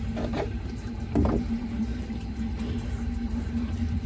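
Bathroom sink tap left running into the basin, a steady flow while the water is still heating up. There is a brief louder knock about one and a half seconds in.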